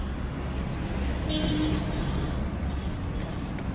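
Outdoor street background noise: a steady low rumble of passing traffic, with a brief higher-pitched sound about one and a half seconds in.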